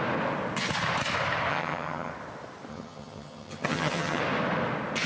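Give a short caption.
Aerial firework shells bursting.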